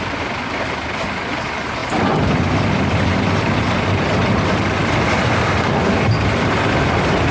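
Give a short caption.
Steady engine rumble from trucks on a vehicle ferry, with four heavy thumps.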